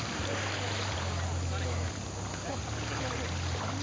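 Wakeboard tow boat's inboard engine idling, a low steady hum.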